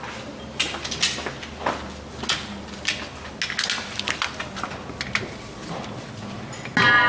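Metal hand tools clicking and tapping irregularly while working at a car's rear differential plugs. Near the end a sudden loud metallic ring, like a wrench striking metal, sounds and fades.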